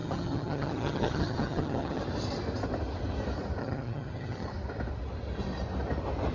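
Double-stack intermodal freight train rolling past close by: loaded container well cars passing with a steady rumble and irregular knocking of wheels on the track.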